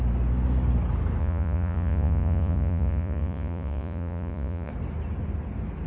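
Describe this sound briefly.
Steady low outdoor rumble.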